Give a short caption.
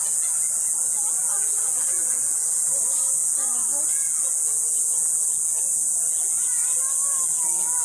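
A steady, high-pitched insect chorus drones without a break.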